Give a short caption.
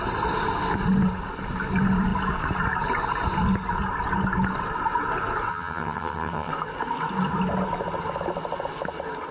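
Scuba breathing heard underwater through a camera housing.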